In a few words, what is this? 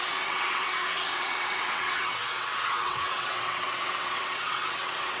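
hair dryer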